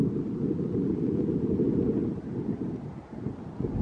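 Wind buffeting the camera's microphone: a loud, gusting low rumble that eases briefly about three seconds in.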